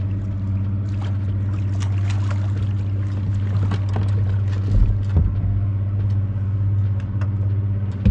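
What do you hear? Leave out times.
Water splashing as a hooked bass thrashes at the surface.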